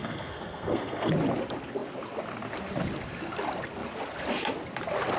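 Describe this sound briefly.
Choppy sea water lapping and slapping against the hull of a small boat, with wind on the microphone. A few short knocks and splashes stand out.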